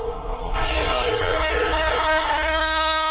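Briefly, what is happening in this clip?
Locomotive multi-chime air horn sounding one long chord of several tones over the low rumble of the train pushing through snow.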